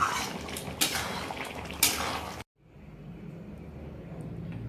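Metal spoon clinking and scraping against a pot of curry, with a few sharp knocks. The sound cuts off abruptly about two and a half seconds in, leaving a quieter low hum.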